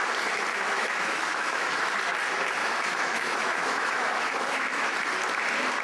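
Audience applauding, a steady, dense clapping that keeps up without a break.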